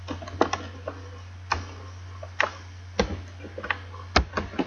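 Computer keyboard being typed on: scattered, uneven key clicks, about fifteen in all, over a low steady hum.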